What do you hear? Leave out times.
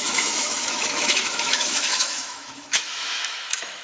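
Public toilet with a chrome wall-mounted flush valve flushing.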